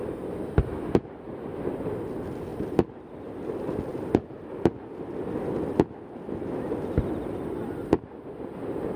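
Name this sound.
fireworks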